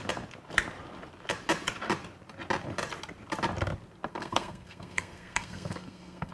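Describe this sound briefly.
Hands flexing and pressing the torn edges of a flexible plastic bumper cover: irregular small clicks, taps and creaks of plastic being handled and bent.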